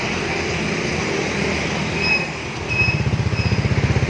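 Honda Vario 150 scooter's single-cylinder four-stroke engine starting through a hollowed-out racing muffler: it catches about three seconds in and settles into an idle with a rapid, even pulsing exhaust beat.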